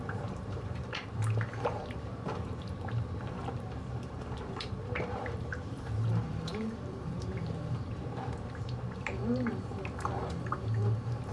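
Wooden spoon stirring thick tomato stew in a large metal pot: soft wet sloshing of the sauce, with scattered light taps and scrapes of the spoon against the pot.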